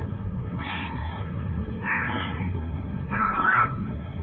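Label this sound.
cat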